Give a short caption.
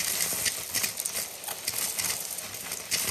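Shark upright vacuum running with its bare hose wand on carpet, sucking up a pile of glitter, sequins, confetti and small plastic and wooden pieces. A dense, continuous rattle and clatter of debris racing up the hose rides over the motor's steady suction noise.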